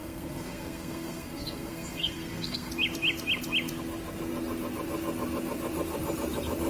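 Small electric grinding mill running with a steady hum as it grinds burnt cow-dung lumps into fine ash powder. Small birds give a few short chirps in the middle and again near the end.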